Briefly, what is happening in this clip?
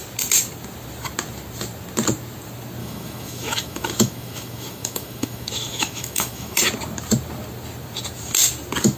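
Stiff gold-edged tarot cards being handled, giving irregular sharp clicks and snaps.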